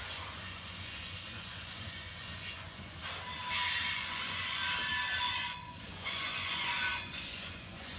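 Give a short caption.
Freight train cars rolling past on the rails with a steady rumble.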